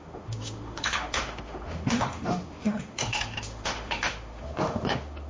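Cutlery clinking and scraping against plates and serving dishes during a meal: a run of irregular sharp clinks and taps, the loudest about three and four and a half seconds in.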